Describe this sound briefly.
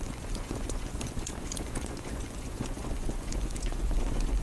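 Wood campfire burning: a steady low rush of flames with scattered sharp crackles and pops from the burning sticks.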